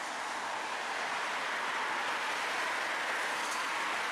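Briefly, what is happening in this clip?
Freight train led by Pacific National NR class diesel-electric locomotives approaching and running onto a rail bridge.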